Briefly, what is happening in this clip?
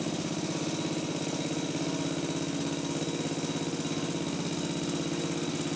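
Kolm 65 single-cylinder four-stroke gas engine running on a test stand with its propeller spinning. It runs steadily at a higher speed.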